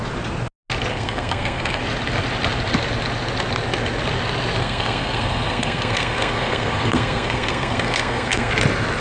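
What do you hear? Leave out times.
HO scale model train running on its track.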